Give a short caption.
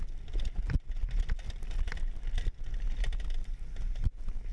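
Downhill mountain bike descending a rough dirt trail: a dense low rumble of wind buffeting the on-board camera microphone and tyres on dirt and gravel, with scattered sharp clicks and knocks from the bike over bumps.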